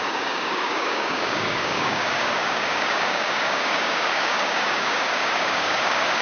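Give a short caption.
Waterfall.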